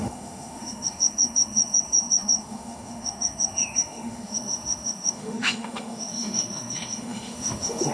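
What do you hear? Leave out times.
Insect chirping.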